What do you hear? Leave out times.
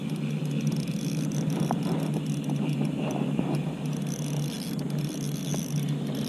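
A hooked bass being fought on a spinning rod from a kayak.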